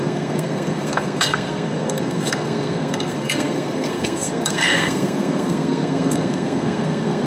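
Metal knife and fork clinking lightly on a plate, a few scattered taps at irregular intervals over steady room tone.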